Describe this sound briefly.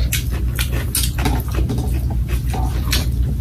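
A person chewing food: scattered soft mouth clicks, over a low steady hum.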